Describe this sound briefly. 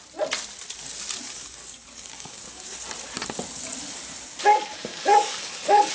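A dog barking in short sharp barks.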